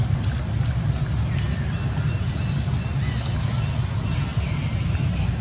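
Outdoor ambience: a steady low rumble with a faint high whine, broken by scattered faint clicks and a few short high chirps.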